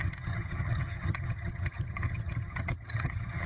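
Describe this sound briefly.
Mountain bike ridden fast over a dirt and gravel trail, heard from a camera on the seatpost: steady wind buffeting on the microphone and tyre rumble, with frequent knocks and rattles as the bike goes over bumps.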